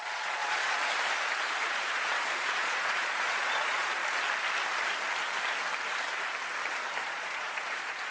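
Audience applause: dense, steady clapping that comes in at once and tapers off near the end.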